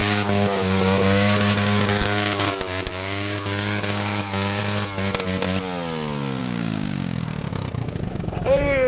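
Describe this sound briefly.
Quad bike (ATV) engine running close by.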